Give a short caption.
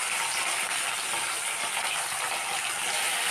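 Fish steaks sizzling and crackling as they fry in hot oil in a wok.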